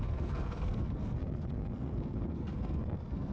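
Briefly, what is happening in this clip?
Sea water rushing past a sailboat's hull in rough, choppy water, a loud steady hiss.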